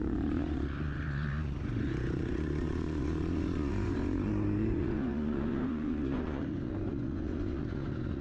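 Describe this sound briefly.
Off-road dirt bike engine running hard on a trail, heard from the rider's own bike, with heavy rumble over the microphone.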